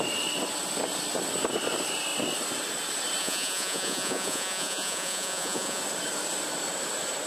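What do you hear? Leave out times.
Steady jet noise from a landing Boeing 777-200LR's two GE90 turbofans, heard at a distance as the airliner comes in, touches down and rolls out, with a thin steady high whine over it.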